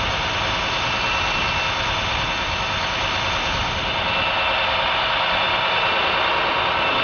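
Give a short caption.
A heavy diesel engine running steadily at a constant speed, a continuous drone with several held tones.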